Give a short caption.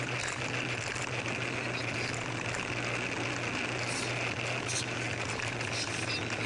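Small scooter engine running steadily underway, heard from the scooter itself with wind and road noise over it.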